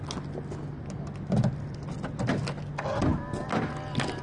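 Peugeot 407's driver door being opened: a few handle clicks and knocks, then a solid clunk about three seconds in and a sharp click just after, followed by a faint steady whine. A low steady hum runs underneath.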